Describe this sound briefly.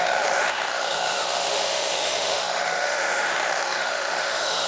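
Battery-powered tea-harvesting machine, a hedge-trimmer-type cutter, running steadily with a constant whine as it shears tea bushes.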